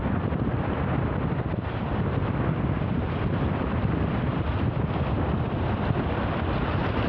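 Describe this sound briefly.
Wind buffeting the microphone: a steady, deep rushing noise with no pitch to it.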